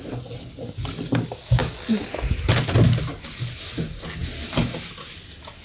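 Onions and potatoes being handled and set into a plastic basket, with a plastic bag rustling. There are a few sharp knocks and dull thumps; the sharpest knock comes about one and a half seconds in, and dull thumps follow around a second later.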